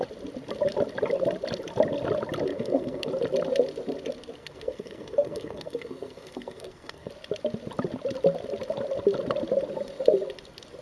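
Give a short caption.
Scuba diver's exhaled bubbles from the regulator, heard underwater.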